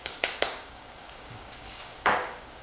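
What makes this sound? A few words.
kitchen utensils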